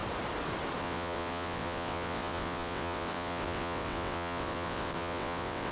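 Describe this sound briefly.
River water pouring over a low dam.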